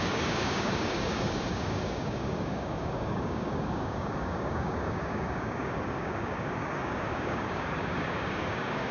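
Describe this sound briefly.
Ocean surf breaking and washing up a sandy beach: a steady rush of noise.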